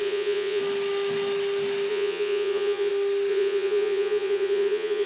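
Small CNC router's spindle running at constant speed with a steady whine while a fine engraving bit carves a relief into a wooden board, over a steady hiss.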